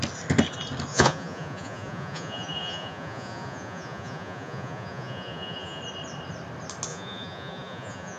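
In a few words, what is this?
computer mouse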